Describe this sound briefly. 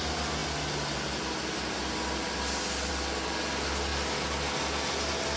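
A diesel multiple unit train at the platform, its rail and engine noise building.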